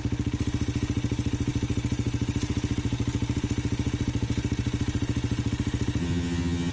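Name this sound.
motorcycle engine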